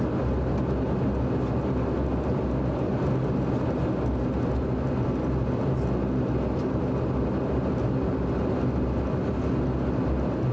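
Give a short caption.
DHC-8 Q400's Pratt & Whitney PW150A turboprop engines and propellers at low power while taxiing onto the runway, heard inside the cabin: a steady drone of several even tones over a low rumble.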